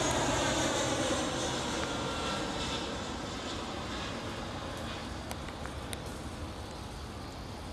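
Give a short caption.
Jet airliner passing close by.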